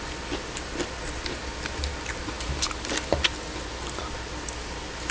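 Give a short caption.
Close-up eating sounds: chewing on salad and chicken breast, with irregular sharp clicks of a fork picking at food in a plastic lunchbox tray.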